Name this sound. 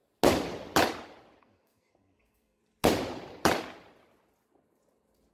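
firework battery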